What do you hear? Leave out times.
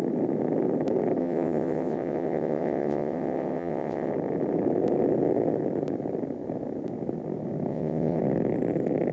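Titan IIIE-Centaur rocket lifting off.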